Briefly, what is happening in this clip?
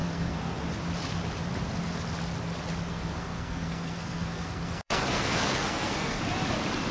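Sportfishing convertible boats' inboard engines running with a steady low drone over the splash and wash of churned water and waves.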